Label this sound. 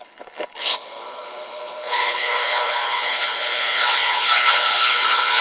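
wood lathe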